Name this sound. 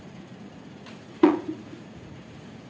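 wooden stool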